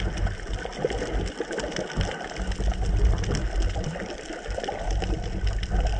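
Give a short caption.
Underwater ambience picked up by a handheld camera in its waterproof housing: muffled water noise with uneven low rumbles as water moves past the housing while the diver swims, and many small scattered clicks.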